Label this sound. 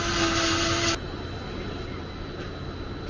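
smoothie machine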